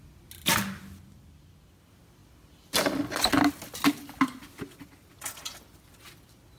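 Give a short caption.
A recurve bow shot.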